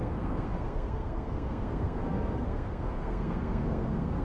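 Motorcycle riding at speed on a highway: a steady rush of wind and road noise with the engine running underneath, even throughout.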